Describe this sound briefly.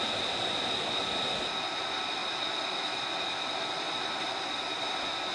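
F-35B's Pratt & Whitney F135 jet engine running at ground idle: a steady high-pitched whine over a rush of exhaust noise.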